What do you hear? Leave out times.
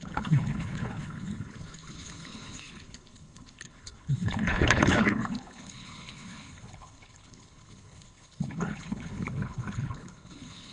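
Underwater sound as picked up by a camera in its housing.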